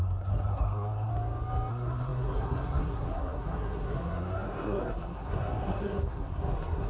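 Race car engine heard from inside the cabin, accelerating hard up through the gears: the revs climb steadily, drop at two quick upshifts about four and a half and five and a half seconds in, then climb again.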